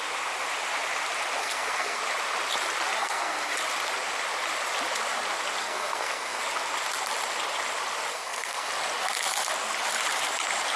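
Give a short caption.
Shallow stream running over a rocky bed: a steady rush of water.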